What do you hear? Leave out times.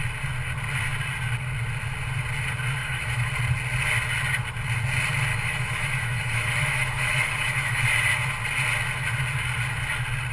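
Mercedes-Benz C250 Coupe driving: a steady low engine and road rumble.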